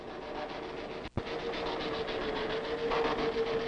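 IBM 1440 data processing machinery in operation, posting bank transactions to a disk pack. It makes a steady hum with a held tone and a fast, even clatter. A brief break and a single knock come about a third of the way in.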